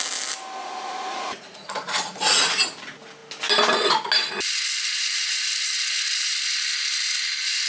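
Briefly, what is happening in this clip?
A string of metalworking machine sounds in short segments that start and stop abruptly. They include a metal lathe's cutting tool turning steel and an angle grinder with a flap disc grinding steel clamped in a vise.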